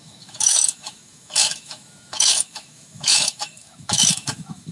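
Ratchet spanner tightening the bolt of a steel fence bracket on a concrete post: five short bursts of ratchet clicking, a little under a second apart, one per swing of the handle.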